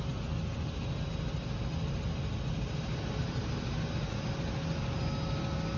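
Cabin noise of a Robinson R66 helicopter in flight: its turboshaft engine and rotors give a steady low drone with a few faint, thin whine tones above it.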